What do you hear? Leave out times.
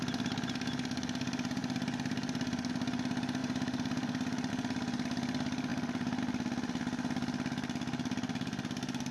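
Small engine of a hand tractor (mud boat tiller) running steadily at an even speed while tilling a flooded paddy, a constant engine hum with no breaks.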